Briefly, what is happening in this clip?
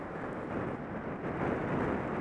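Wind buffeting a helmet-mounted camera's microphone during a run down a powder-covered ski trail, mixed with the steady hiss of sliding through fresh snow; the rushing noise swells and eases with the turns.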